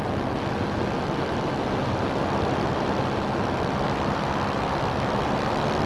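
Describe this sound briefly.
CGS Hawk ultralight's engine and propeller running steadily in flight.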